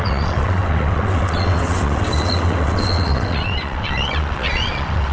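Birds calling: a few short high chirps about a second in, then a run of short rising chirps in the second half, over a steady low rumble.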